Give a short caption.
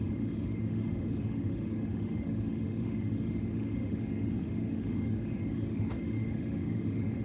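Steady jet engine and airflow noise heard inside the cabin of a Boeing 767-400: a constant low rumble with a few steady whining tones above it.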